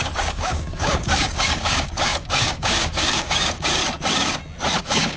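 Electric RC scale crawler's motor and gear drivetrain working as the truck climbs a rock, a quick ratcheting train of pulses about four a second over a low steady hum, which stops just before the end.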